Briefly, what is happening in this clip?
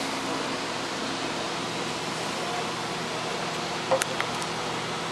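Steady whir and hum of computer cooling fans from a benchmarking rig under full load.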